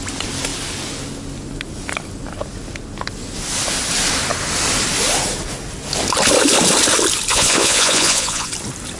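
A caught fish splashing and thrashing in a mesh keepnet in the river. The loudest splashing comes about five and a half seconds in and lasts a couple of seconds, after a few clicks of handling.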